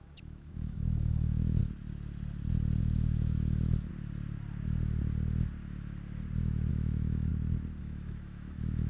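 Hummingbird's wings humming as it hovers at a feeder: a low buzzing drone that swells and fades in several long pulses. A short high descending note sounds near the start.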